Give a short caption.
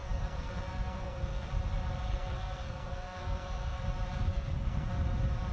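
DJI Phantom 3 quadcopter hovering, its propellers giving a steady, even multi-tone hum, with wind rumbling on the microphone underneath.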